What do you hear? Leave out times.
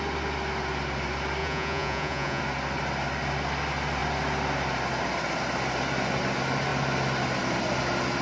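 Loaded Chiến Thắng truck's diesel engine running steadily at low revs as the truck creeps down a muddy slope. It grows gradually louder as it comes closer.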